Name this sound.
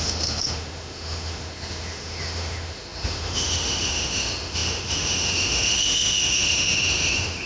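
insects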